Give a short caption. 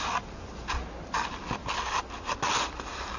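Small folding shovel digging and scraping packed snow away from a bicycle's wheels to free it from deep snow: a run of irregular crunching scrapes and knocks.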